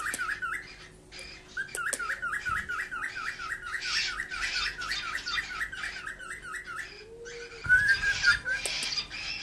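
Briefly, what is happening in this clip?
A room of caged pet birds calling.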